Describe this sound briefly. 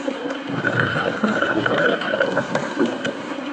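Underwater sound of a scuba diver breathing through a regulator.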